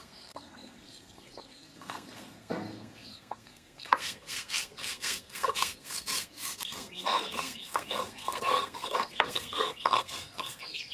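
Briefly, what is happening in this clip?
Grinding stone (shil-nora) scraping.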